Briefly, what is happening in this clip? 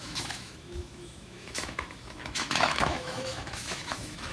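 Pages of a large illustrated book being turned by hand: several rustling page turns with the paper sliding and flapping.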